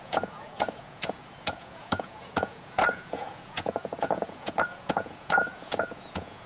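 Wooden pestle pounding salt, garlic and red chilies in a mortar, a steady run of dull strikes about two a second. Some strikes give a short ringing note from the mortar.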